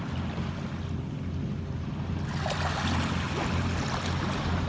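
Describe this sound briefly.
Steady low drone of a boat engine running out on the water, with small waves washing at the shore.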